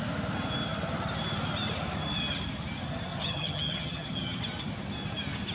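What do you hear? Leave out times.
Outdoor background noise.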